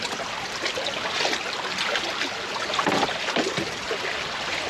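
Choppy water lapping against a kayak's hull, with wind. Two short sharp knocks stand out about three seconds in, half a second apart.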